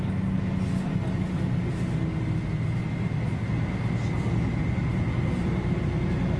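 The six-cylinder diesel engine of a 1994 Mercedes-Benz O 405 G articulated bus running steadily, a constant drone with a thin high whine above it and a few faint rattles.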